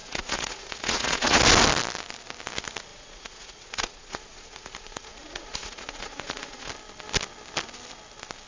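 Crackling static and hiss from the analog FPV video receiver's audio channel, full of sharp clicks, with a loud surge of hiss about one and a half seconds in; the noise follows the breakup of the drone's analog video signal.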